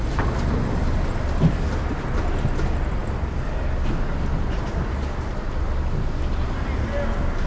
vancouver, seymour st, house construction
house construction downtown at a busy street, workers talking via walkie talkie
soundmap international
social ambiences/ listen to the people - in & outdoor nearfield recordings